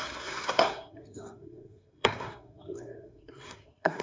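Handling noise from a phone held close to its microphone: rustling, then a few separate sharp knocks with quiet gaps between.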